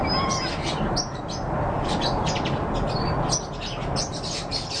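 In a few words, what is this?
songbird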